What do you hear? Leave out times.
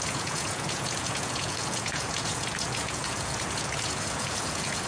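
Steady rain sound: an even patter and hiss with scattered sharp crackles, played as a web page's looping background ambience.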